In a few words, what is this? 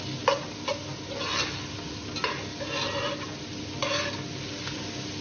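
stir-frying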